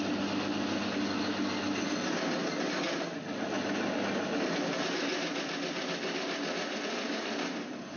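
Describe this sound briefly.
Bench pillar drill running at low speed with a 26 mm bi-metal hole saw cutting through 5 mm mild steel plate: a steady motor hum under a gritty metal-cutting noise.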